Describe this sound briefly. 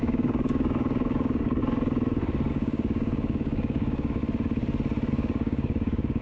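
Beta 500 dirt bike's single-cylinder four-stroke engine running under way, its pitch rising and falling gently with the throttle.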